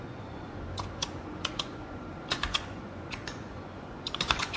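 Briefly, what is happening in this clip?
Typing on a mechanical keyboard: bursts of rapid key clicks with short lulls between them.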